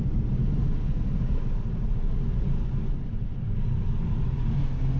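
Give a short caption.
Abarth 695 70th Anniversario's 1.4-litre turbocharged four-cylinder engine running with road noise, heard from inside the cabin at highway speed. The engine note holds steady.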